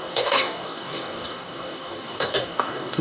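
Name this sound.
cutlery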